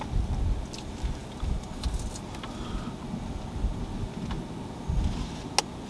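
Wind buffeting the microphone outdoors: an uneven, gusting low rumble, with a sharp click about five and a half seconds in.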